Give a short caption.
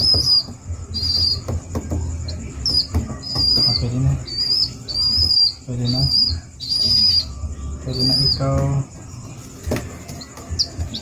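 Baby pigeon begging while being hand-fed.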